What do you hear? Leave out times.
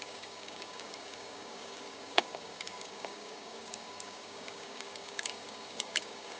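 Scattered light clicks and taps of needle-nose pliers and wire ends against a plastic socket housing as cable conductors are fed into its terminals, a few sharper than the rest, over a faint steady hum.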